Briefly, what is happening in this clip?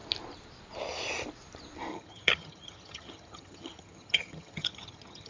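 Close-miked eating: chewing and crunching of noodles with crunchy fried soya chunks (Nutrela), with scattered short clicks.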